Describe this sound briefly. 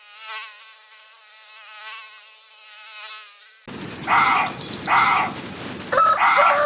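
Geese honking and gulls calling in a string of short clips that cut abruptly from one to the next.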